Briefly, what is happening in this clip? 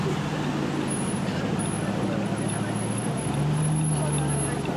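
Aston Martin DBX prototype's engine driving off slowly in city traffic.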